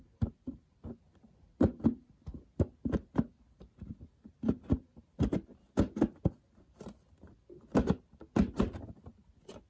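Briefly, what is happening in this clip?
Clear hard plastic display case being handled and opened by hand: irregular taps, knocks and scraping of plastic.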